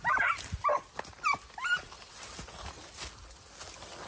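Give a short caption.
Segugio Italiano hounds giving tongue while working a scent through scrub.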